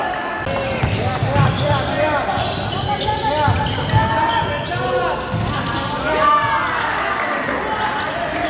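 Live sound of an indoor basketball game on a hardwood court: a basketball dribbling, many short sneaker squeaks, and players and spectators calling out over one another in the reverberant gym.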